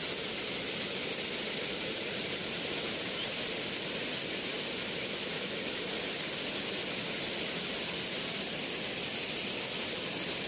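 Steady rushing of water spilling through the sluice gate of a movable weir, unchanging throughout.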